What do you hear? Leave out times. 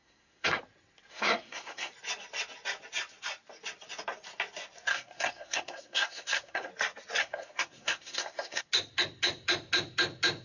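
Hand tools working wooden boards.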